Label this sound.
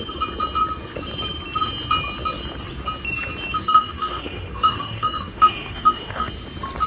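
livestock bell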